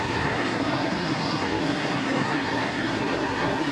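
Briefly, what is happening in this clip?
GE ES44AC diesel locomotives sound their air horn in the grade-crossing pattern, long, long, short, long, over a low engine rumble; the last blast drops in pitch as the locomotives pass. A steady rumble and clatter of auto-rack cars rolling by on the rails follows.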